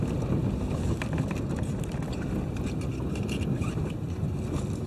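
Road noise heard from inside a moving vehicle on a wet road: a steady low rumble of tyres and engine, with scattered light ticks.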